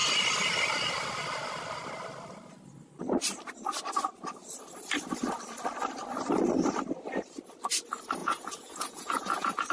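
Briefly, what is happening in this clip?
Steel sword blade ground flat against a running belt sander.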